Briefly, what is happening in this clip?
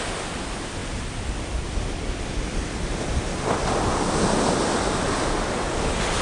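Ocean surf breaking on a beach, two waves swelling up and washing out, with wind buffeting the microphone.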